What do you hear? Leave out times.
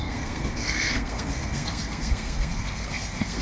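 Wooden stick stirring and smearing thick acrylic hoof glue mixed with rubber powder on a piece of cardboard: faint, soft scraping strokes.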